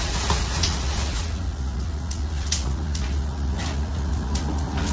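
Cooking at a kitchen stove: pots and utensils being handled, giving a scatter of light clicks and taps over a steady low hum.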